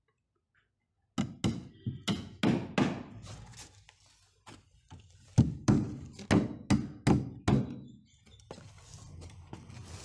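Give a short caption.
Hammer driving nails into the timber and plywood of a footing formwork box: runs of quick, sharp strikes with short pauses between them.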